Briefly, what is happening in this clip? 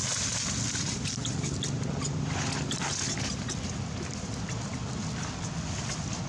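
Wind buffeting the microphone, a steady low rumble, with two short crackly bursts.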